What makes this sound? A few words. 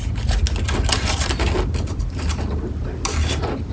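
utensil scraping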